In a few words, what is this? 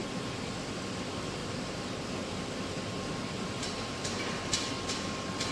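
drilling rig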